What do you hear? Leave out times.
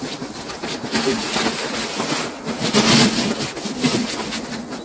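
A plastic sled-type snow shovel scraping and sliding over packed snow, with boots crunching.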